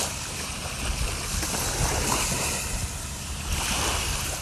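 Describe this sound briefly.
Wind buffeting the phone's microphone as a low rumble, over a hiss of small waves washing on the beach.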